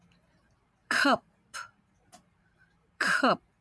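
A woman's voice saying one short word twice, about two seconds apart, each time with a falling pitch and a short puff of breath at the end: the word "cup", read slowly for a listener to pick out its middle vowel.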